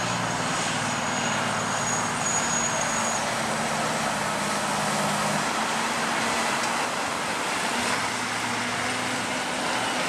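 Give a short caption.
Heavy diesel trucks passing close by with road traffic. Big prime-mover engines run at steady pitches that step up and down several times, under tyre and road noise.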